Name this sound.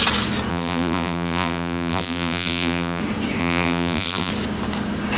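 breathing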